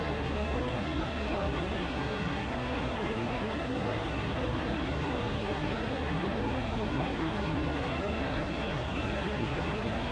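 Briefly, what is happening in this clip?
WLtoys V959 quadcopter's four brushed motors and propellers, picked up by the craft's onboard camera microphone while in flight: a loud, steady buzzing with a high whine that wavers slightly in pitch as the throttle changes.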